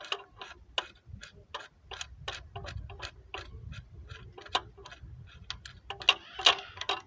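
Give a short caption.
Ratchet wrench clicking in several runs of quick, even clicks as a spark plug is worked loose from a Renault 1.4 petrol engine.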